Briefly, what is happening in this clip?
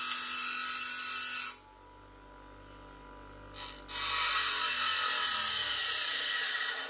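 Steel nail ground against the spinning wheel of a Parkside PDOS 200 bench grinder.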